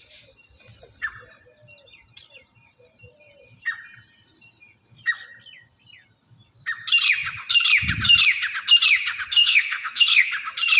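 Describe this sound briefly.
Francolin calling.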